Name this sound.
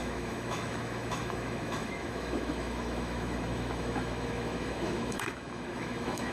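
machine hum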